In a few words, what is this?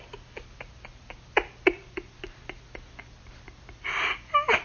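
cat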